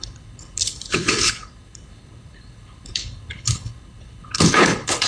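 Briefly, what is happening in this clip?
Knife cutting through a bar of crumbly green soap.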